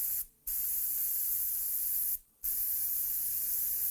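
Airbrush spraying acrylic paint: a steady high hiss of air and paint in three bursts, with two short breaks, about half a second in and about two and a half seconds in.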